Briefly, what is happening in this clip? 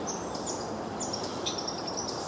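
Steady rush of a flowing creek, with birds chirping in short repeated calls over it.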